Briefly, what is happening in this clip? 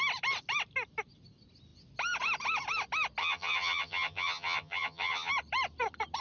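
White-browed crake calls.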